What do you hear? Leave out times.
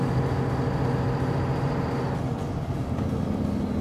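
A motor running steadily with a held hum and a faint high whine.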